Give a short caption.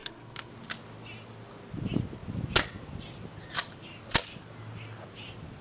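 Airsoft shotgun being fired again and again.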